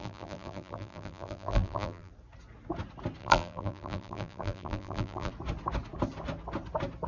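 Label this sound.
hand fan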